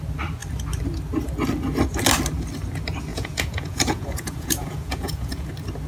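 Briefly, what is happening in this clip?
Light clicks and taps of a relay module and a perfboard circuit board being handled and fitted together.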